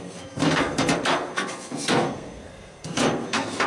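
Sheet-metal panels of an appliance housing knocking and rattling as a hand pulls and works at them: a string of about ten sharp metallic knocks, with a quieter stretch between about two and three seconds in.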